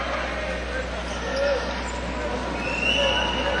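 Steady basketball-arena crowd murmur during a free throw, with a brief high steady tone about three seconds in.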